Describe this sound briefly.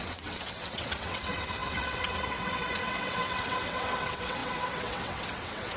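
Halved boiled eggs shallow-frying in oil in a pan: a steady crackling sizzle with many small spattering pops.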